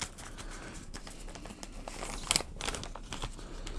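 Frosted plastic packaging bag crinkling as it is pressed and handled, with one sharper, louder crackle about two and a half seconds in.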